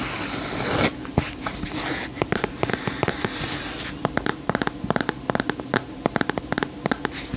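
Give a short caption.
Fingers tapping and scratching on plastic phone cases held close to the microphone.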